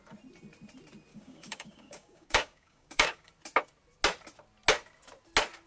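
Heavy club hammer striking the wooden boat's planking: seven sharp knocks at an even pace, a little over one and a half per second, starting just under two and a half seconds in, one of them lighter.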